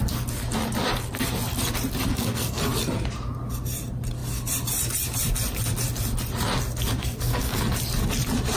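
A dull chef's knife sawing back and forth through a seared steak and scraping on a plastic cutting board: repeated rasping strokes. The knife is not sharp, so it saws rather than slices cleanly.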